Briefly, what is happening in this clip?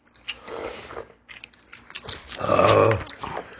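Eating at a table: chewing and the scattered clicks of chopsticks and spoons on dishes.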